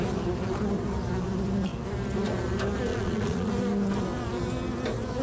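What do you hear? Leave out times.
Honey bees buzzing steadily around a wooden hive: a continuous, slightly wavering hum.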